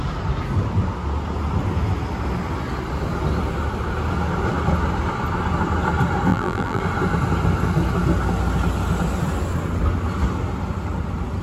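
A1-class tram passing, its running gear on the rails giving a steady rumble and hum that grows through the middle and eases near the end, mixed with the noise of road traffic.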